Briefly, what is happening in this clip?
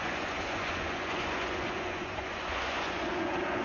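Steady rush of wind on the microphone and water noise, with a low steady hum underneath.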